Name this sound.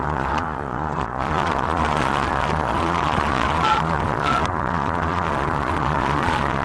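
traffic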